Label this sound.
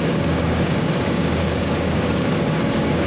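road roller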